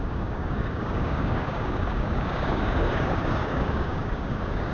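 Wind buffeting the microphone over small waves washing and breaking in the shallows, with one wave surging louder about three seconds in.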